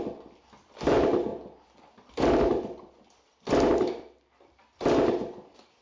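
A 2004 KTM 85 SX's 85 cc two-stroke single being kicked over with a compression tester in the spark-plug hole, so it turns over without firing: six kicks about 1.3 seconds apart, each a sudden rush of the engine spinning that dies away within half a second. This is a compression test of the top end.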